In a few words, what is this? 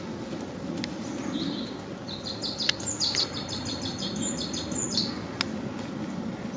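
bird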